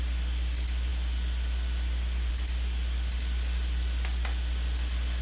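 Computer mouse clicking: four quick double clicks, spread a second or two apart, over a steady low hum.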